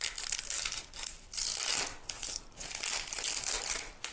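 Dry onion skins crackling and tearing as they are peeled off the bulbs by hand: an irregular run of crinkly, papery rustles, loudest about two seconds in.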